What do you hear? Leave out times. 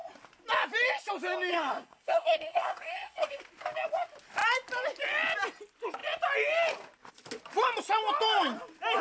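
Speech only: people talking loudly throughout, with no other sound standing out.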